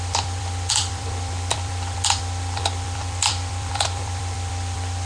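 Snowboard binding ratchet buckle clicking as the strap is ratcheted through it: about ten sharp plastic clicks, some single and some in quick pairs, roughly every half second, over a steady low electrical hum.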